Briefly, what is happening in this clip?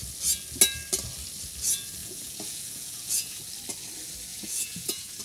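A metal spatula clinks and scrapes against a metal wok and a steel bowl as fried pieces are lifted out, over a low sizzle of oil.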